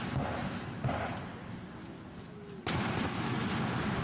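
Aerial fireworks shells bursting: two duller thumps about half a second apart in the first second, then two loud sharp bangs close together a little under three seconds in, each trailing off in an echo.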